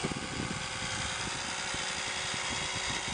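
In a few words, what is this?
electric pump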